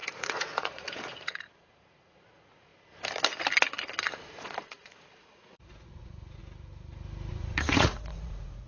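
Car tyre rolling over a hard plastic toy truck: two bouts of crunching, plastic cracking and snapping as the toy breaks apart. Then a low rumble of the car rolling in, and one sharp burst about seven and a half seconds in as a drink can is crushed under the tyre.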